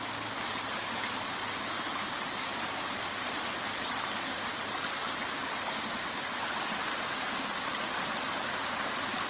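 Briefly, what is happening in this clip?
Small hillside stream rushing and splashing steadily as it cascades over a stepped bed of flat rocks.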